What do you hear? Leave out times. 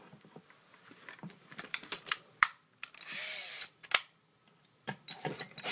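Handheld drill run in short bursts, driving screws to fasten a metal meter socket to the wall, with knocks and clicks of handling in between.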